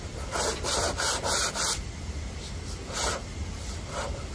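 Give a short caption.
Crayon rubbing on paper in short, faint strokes, coming in quick runs of three to five with short pauses between.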